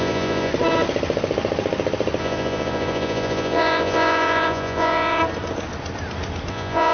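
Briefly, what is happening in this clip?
WDM3A diesel-electric locomotive sounding its multi-tone air horn as it approaches at speed.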